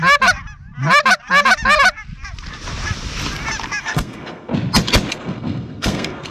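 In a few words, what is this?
geese, shotgun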